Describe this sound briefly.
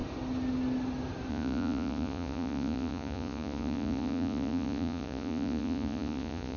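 Interior running noise of a Siemens light-rail car under way.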